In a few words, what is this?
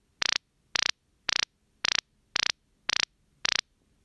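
smartphone sonar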